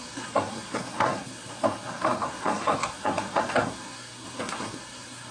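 Marker writing numbers on a whiteboard: a quick, irregular run of short strokes and taps.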